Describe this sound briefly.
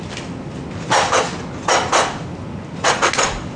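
A person shadowboxing, puffing a short, sharp hissing breath out with each punch: about twenty of them in quick pairs and threes, with brief pauses between the combinations.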